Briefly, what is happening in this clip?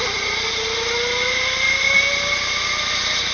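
Go-kart drivetrain whining, rising in pitch again and again as the kart accelerates out of each corner, over a steady rush of noise.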